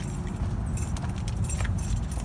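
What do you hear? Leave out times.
Keys jangling, with light clicking and rattling handling noise as someone climbs into the driver's seat of the truck.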